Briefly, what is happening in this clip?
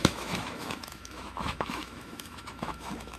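Styrofoam packing being pulled and broken apart by hand: faint scattered crackles, crunches and clicks with rustling between them.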